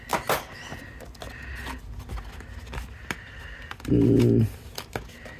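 Die-cut gold cardstock being handled and peeled off a clear plastic cutting plate: two sharp taps about half a second in, then light scattered clicks and paper handling sounds. A short hummed voice sound about four seconds in.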